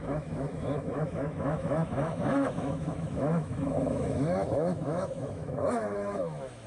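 Freestyle jet ski engine revving hard and easing off over and over, its pitch rising and falling about once a second as the throttle is worked through tricks. Near the end the revs fall away and it goes quieter.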